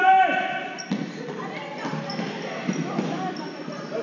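A basketball bouncing on a sports hall floor about once a second, with short high squeaks of shoes on the court. A brief shout at the start.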